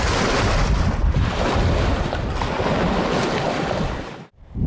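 Wind buffeting the microphone over small waves splashing on a sandy shore around a beached boat's hull; the sound cuts off abruptly about four and a half seconds in.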